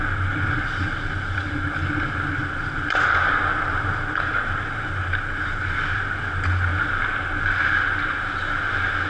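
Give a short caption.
Ice rink sound: a steady hum of the arena with scattered sharp clicks of sticks and puck.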